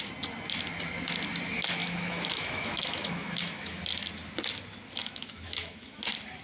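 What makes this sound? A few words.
chewing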